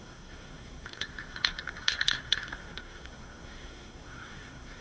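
A brief, irregular run of sharp clicks and rattles, lasting about two seconds, from something small and hard being handled.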